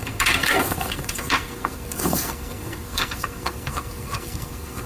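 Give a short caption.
Scattered light clicks and rustles of gloved hands handling wiring and plastic connectors at a truck's battery, with a faint steady hum underneath.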